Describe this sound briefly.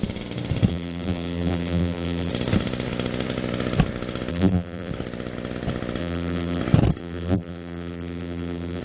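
Gas string trimmer engine revving up and down.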